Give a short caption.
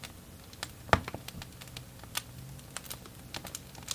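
Apple Pencil's plastic tip tapping and scratching on the iPad's glass screen in irregular light clicks during drawing strokes, over a faint low room hum.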